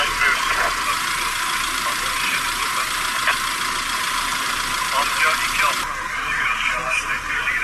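Indistinct voices of onlookers talking over outdoor street noise, the sound thin and tinny. A single click about three and a half seconds in, and the background changes abruptly about six seconds in.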